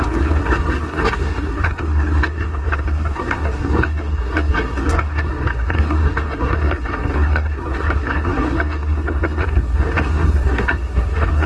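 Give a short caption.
Peckett steam locomotive Ashington No.5 heard from inside its cab while it runs under steam: a loud, steady mix of locomotive and running noise with a heavy low rumble.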